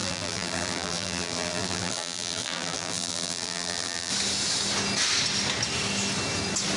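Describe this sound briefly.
Semi-automatic bag packing machine running.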